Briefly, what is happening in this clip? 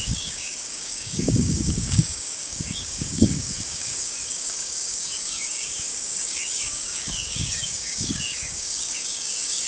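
A steady, high insect drone over outdoor ambience, with a few faint chirps and scattered low thumps.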